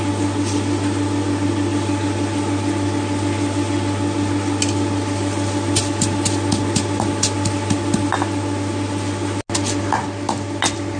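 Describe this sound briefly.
Stone mortar and pestle pounding sliced red chillies.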